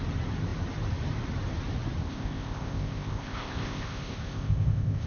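Ocean surf washing around an SUV stuck in the shallows, with a wave breaking and splashing over the front of the vehicle about three and a half seconds in, over a steady low rumble.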